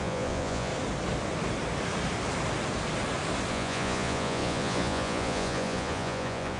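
Sea surf breaking and washing over a rocky shore: a steady rush of waves.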